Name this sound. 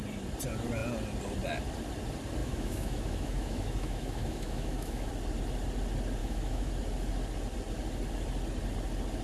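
car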